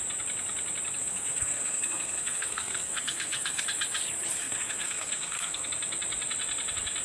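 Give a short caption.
Steady high-pitched insect drone.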